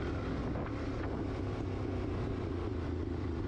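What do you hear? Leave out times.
Motorcycle engine running steadily at cruising speed, heard from on board, with wind rushing over the microphone.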